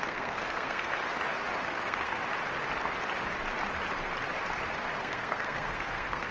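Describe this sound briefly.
Concert-hall audience applauding, a steady, dense clapping that keeps an even level.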